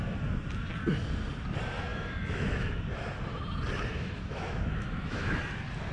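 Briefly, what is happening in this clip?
Cape fur seals calling.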